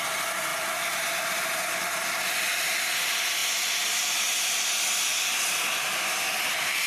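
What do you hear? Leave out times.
Steam locomotive letting off steam in a steady, loud hiss, with no exhaust beats.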